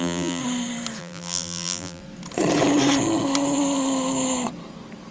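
Pekingese growling low with a chicken bone in its mouth, guarding it against a hand reaching to take it. There are two long growls: the first fades about half a second in, and the second starts a little under two and a half seconds in and lasts about two seconds, each sinking slightly in pitch.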